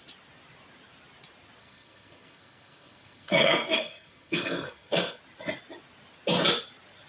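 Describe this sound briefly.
A person coughing.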